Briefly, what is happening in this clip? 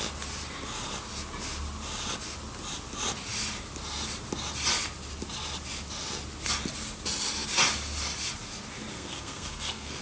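Graphite pencil scratching on paper in many short, quick strokes, sketching and shading, over a steady low hum.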